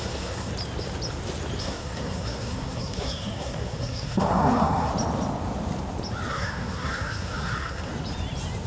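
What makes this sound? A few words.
crow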